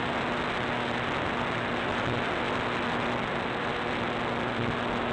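RC airplane's motor and propeller running at steady flight power, heard through the plane's onboard camera: a loud, even rush of propeller and wind noise with a steady hum, unchanging as the plane climbs.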